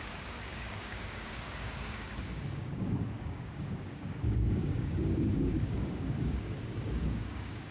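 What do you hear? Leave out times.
Thunderstorm: heavy rain hissing steadily on the paving.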